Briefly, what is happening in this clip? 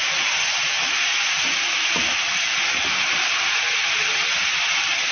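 Chicken mince with onions and tomatoes sizzling steadily in a non-stick frying pan as a silicone spatula stirs it.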